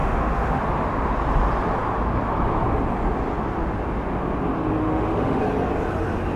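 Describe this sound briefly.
Steady wash of road traffic noise that swells and eases as vehicles pass.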